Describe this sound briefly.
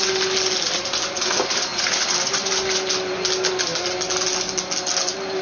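Vacmaster upright vacuum cleaner running on carpet, its motor holding a steady hum while small debris of a mess-test mix crackles and clicks as it is sucked up. The crunching comes in clusters as the vacuum is pushed back and forth.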